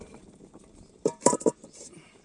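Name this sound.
cooking pot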